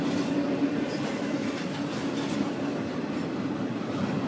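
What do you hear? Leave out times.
Double-stack intermodal freight cars rolling past at close range: a steady rumble of steel wheels on rail, with irregular clicks as wheels cross rail joints and a faint thin wheel squeal.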